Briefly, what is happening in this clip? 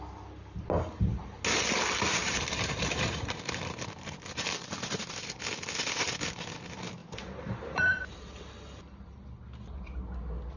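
Plastic salad bag crinkling as leaves are shaken out of it into a glass bowl.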